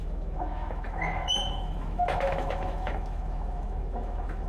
undulating chain...coast guard wharf at Donghae...
강원도, 대한민국, 25 October 2021